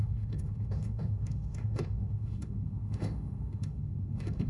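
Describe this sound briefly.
Irregular small clicks and taps of a screwdriver and crimped wire ends being worked into the plastic screw terminals of a Siemens RDF340 thermostat base, over a low steady hum.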